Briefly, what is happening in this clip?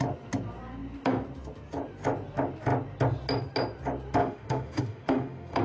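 Pestle pounding garlic cloves and ginger in a marble mortar.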